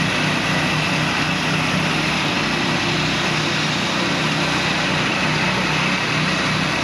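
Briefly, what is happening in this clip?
Norwood Frontier OS-27 manual bandsaw mill's gas engine running steadily at speed, with a constant low hum.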